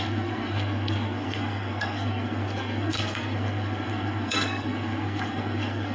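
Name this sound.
mixing bowl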